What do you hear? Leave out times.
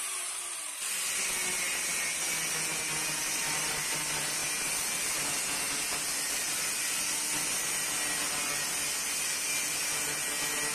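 Handheld electric angle grinder with a cut-off disc cutting into metal: a steady high-pitched whine over a harsh grinding noise.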